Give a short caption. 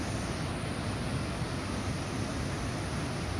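Fast white-water rapids rushing over rock.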